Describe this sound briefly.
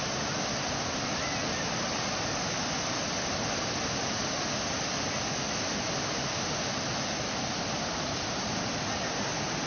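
A wide waterfall in full flood: a steady, loud rush of a heavy volume of water pouring over the falls.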